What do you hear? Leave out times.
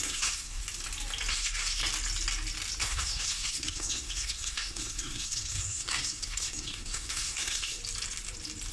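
A threadfin fish fillet frying in hot oil in a pan: a steady sizzle dotted with small crackling pops of spattering oil.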